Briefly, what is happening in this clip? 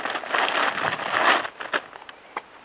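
Multi-purpose potting compost being handled and pressed into a pot around a viola plant.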